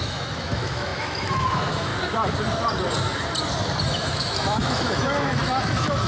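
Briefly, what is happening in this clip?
A basketball bouncing on a hardwood gym floor during play, repeated short thuds over the indistinct voices of spectators, in a large echoing gym.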